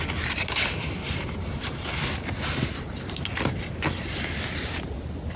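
Paper rustling and crackling as pages of a small handmade notebook made from used envelopes and paper scraps are handled and turned. A few sharper crackles stand out, the loudest about half a second in.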